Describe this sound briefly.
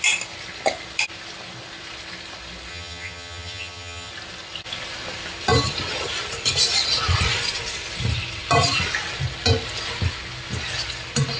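Marinated beef pieces sizzling as they fry in oil in a granite-coated pan, with a few sharp knocks of a utensil against the pan.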